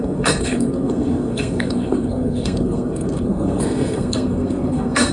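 Small dog chewing a piece of banana and licking its lips: faint wet mouth sounds with a few soft smacks, one about half a second in and two close together near the end.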